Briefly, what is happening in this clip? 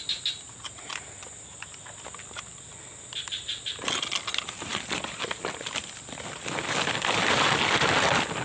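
Insects drone steadily.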